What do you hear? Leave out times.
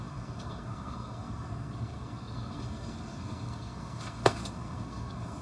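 Small wood-pellet fire burning in a tin stove.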